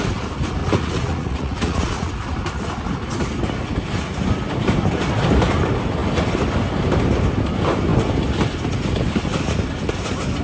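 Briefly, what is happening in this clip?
Hazara Express passenger train running along the track: steady wheel-and-rail noise with a rapid, continuous clatter.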